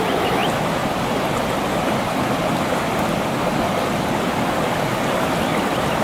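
A shallow limestone stream running steadily, an even wash of flowing water.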